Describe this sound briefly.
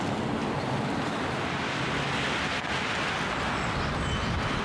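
Outdoor street ambience.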